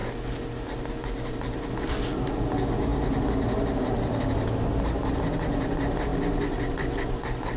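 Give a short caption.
Derwent Drawing Pencil shading on paper: many rapid scratchy strokes, over a steady faint hum.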